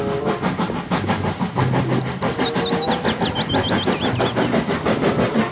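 Steam locomotive pulling passenger coaches along the track, running with a fast, even rhythmic beat. A bird chirps a quick run of calls in the middle.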